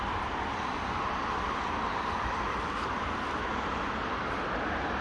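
Steady ambient background noise: a low rumble with an even hiss over it, unchanging and with no distinct events.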